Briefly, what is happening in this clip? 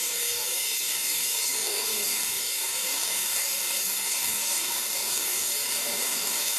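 Specialist concrete drill cutting into reinforced concrete.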